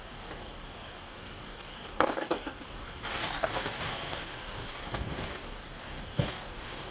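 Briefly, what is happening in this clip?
Plastic wrap and cardboard rustling and crinkling in irregular bursts as they are pushed aside and rummaged through by hand.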